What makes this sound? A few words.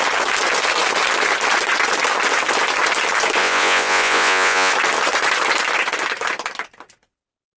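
applause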